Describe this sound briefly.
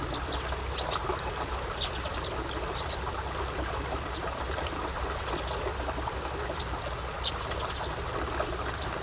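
Rice paddy water trickling and pouring steadily as it runs through a paddy drain, with short high-pitched ticks scattered throughout and a steady low rumble beneath.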